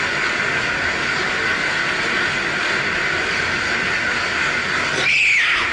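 A steady hiss, then two short squealing glides that slide up and down in pitch, one about five seconds in and another about a second later.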